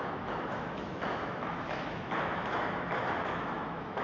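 Table tennis rally: the ball clicks sharply off paddles and the table, about two hits a second.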